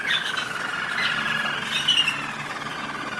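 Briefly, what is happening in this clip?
German Roller canaries singing: a continuous, rolling trill held low in pitch, with short higher chirps over it.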